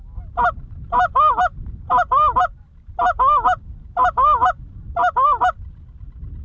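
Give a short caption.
Specklebelly (white-fronted goose) call blown by a hunter at geese working the decoys.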